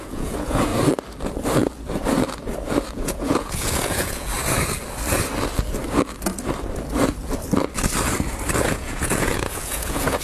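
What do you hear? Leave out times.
Bites into a block of packed freezer frost, crunching and crackling densely and without pause as it is bitten off and chewed.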